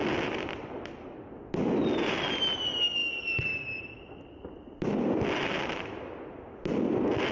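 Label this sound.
firework cake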